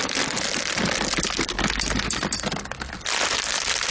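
Chocolate chips tipped from crinkly plastic packets into a bowl of cookie dough: a dense crinkle and rattle of small clicks. It dies down just before three seconds in and starts again a moment later.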